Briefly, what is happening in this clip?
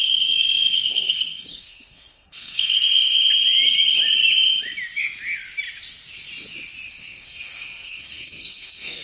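Woodland songbirds singing.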